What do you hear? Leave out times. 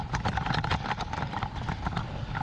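Wind buffeting an action camera's microphone during a road-bike ride, with a dense run of irregular clicks and rattles over it.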